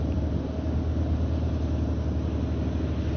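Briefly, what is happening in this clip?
SUV engine pulling under load up a steep dirt climb, a steady low note that grows louder as the vehicle approaches.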